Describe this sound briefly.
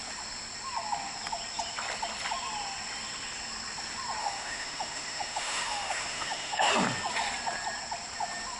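Riverside jungle ambience.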